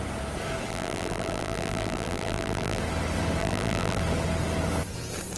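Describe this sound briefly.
Propeller airliner engines running with a steady drone and a held whine, growing slightly louder.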